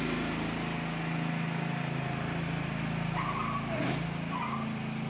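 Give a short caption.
Lawncare LT-4018 riding lawn mower's engine running steadily as the machine is driven about, swelling louder at times. A few sharp clicks or knocks sound over it.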